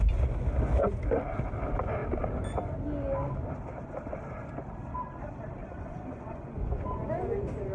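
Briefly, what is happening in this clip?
Store ambience: scattered voices talking in the background over a low rumble, with a few sharp knocks and clicks.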